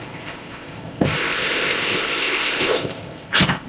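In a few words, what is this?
kitchen tap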